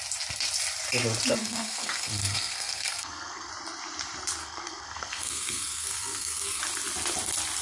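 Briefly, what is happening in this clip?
Mutton keema cutlets shallow-frying in hot oil in a kadai: a steady sizzle full of small crackles and pops, as more patties are laid into the oil.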